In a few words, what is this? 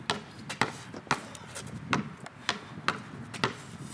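basketball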